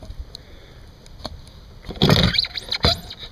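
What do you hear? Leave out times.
Metal clunks and knocks as a Mercedes W202 windshield wiper motor and linkage assembly is lifted out of the cowl.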